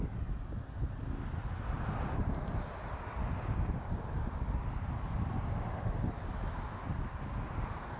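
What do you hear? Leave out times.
Wind buffeting the microphone of a camera on a moving bicycle, a steady low rushing, with cars passing on the adjacent highway in swells of road noise a few times.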